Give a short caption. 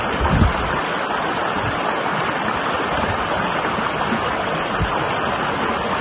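Small rocky stream running steadily over rocks and boulders. A few short low thumps come through.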